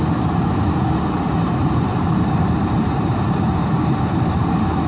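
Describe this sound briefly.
Boeing 747-400ER cabin noise at a window seat over the wing: a steady, loud rush of airflow and jet engines while the airliner descends on approach with its flaps extended.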